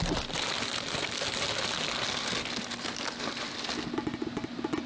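Plastic packaging crinkling and rustling in dense, irregular crackles as it is pulled and torn off a new cast-aluminium intake manifold.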